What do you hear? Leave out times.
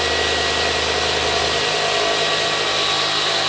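Corded Skil jigsaw cutting through the plastic top of a 55-gallon drum, its motor running steadily.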